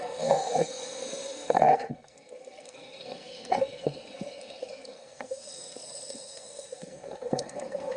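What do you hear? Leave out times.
Scuba diver breathing through a regulator, heard muffled underwater through the camera housing.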